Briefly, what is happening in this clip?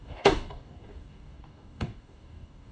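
Metal-on-metal clanks and clicks from a steel bench vise being opened, its sliding handle knocking as it is turned, with brief ringing.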